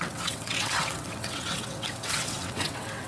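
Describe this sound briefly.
Wet squelches and small irregular splashes of marinade as a hand presses and mixes pieces of daikon radish in a plastic tub of brine.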